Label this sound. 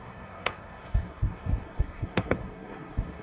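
thumps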